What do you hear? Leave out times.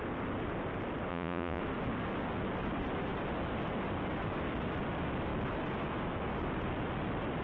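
Loud, steady rush of wind and road noise on the microphone of a camera carried along a road by a moving vehicle, with no clear engine tone or other events.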